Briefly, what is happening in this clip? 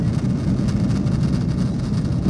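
Steady low roar of a jet airliner's engines and rushing airflow heard inside the passenger cabin during the climb after takeoff.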